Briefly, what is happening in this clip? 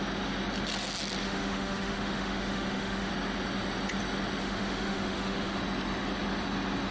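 Diesel engine of a Terex mobile crane truck running steadily.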